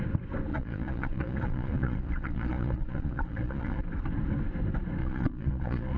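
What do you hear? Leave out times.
Wind buffeting the microphone over the steady rush and splash of a Hobie Tiger Formula 18 catamaran's hulls driving through chop at speed.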